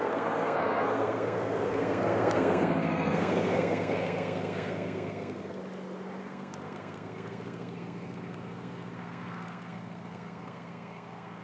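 Vehicles driving on a snow-covered road: a rushing noise that swells to a peak about two and a half seconds in and then fades, with a steady low engine hum underneath that slowly dies away.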